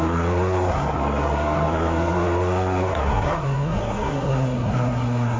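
Sport motorcycle with a loud aftermarket exhaust accelerating hard in second gear through a road tunnel. The exhaust note climbs in pitch over the first second and holds high, then falls to a lower, steadier note about three seconds in.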